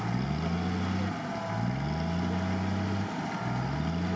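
Off-road 4x4 engine revved over and over in even surges, about every one and a half seconds: each time the pitch climbs, holds for a moment, then falls away. A steady higher whine runs beneath it.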